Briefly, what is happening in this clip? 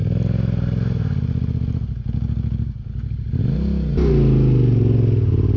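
Yamaha Ténéré 700 parallel-twin engine pulling up a steep dirt track, its pitch rising and falling with the throttle.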